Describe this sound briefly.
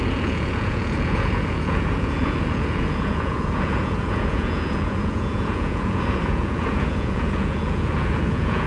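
Duronto Express coaches rolling slowly and steadily across a viaduct, hauled by a WDP4 diesel locomotive.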